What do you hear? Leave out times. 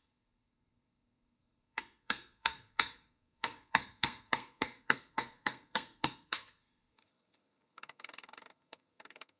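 Chisel work in a hardwood mallet head: two runs of rapid, evenly spaced light taps driving the chisel in, with a short pause between.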